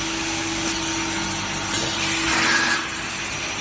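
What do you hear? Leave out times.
Rotary pulp-molding shoe tree machine running: a steady, loud machinery drone with a constant hum.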